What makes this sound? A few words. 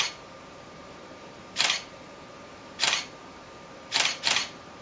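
camera shutter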